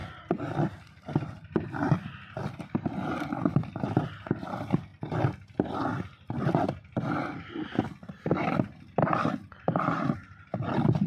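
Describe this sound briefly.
Metal-bladed hand scraper working thick, setting jaggery paste in a shallow iron tray.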